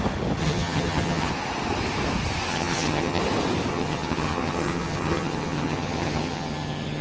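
Choppy surf breaking and washing against the stone blocks of a jetty, with wind buffeting the microphone.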